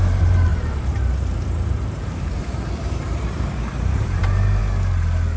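Motorboat engine running steadily, heard from on board: a low hum that swells near the start and again about four seconds in.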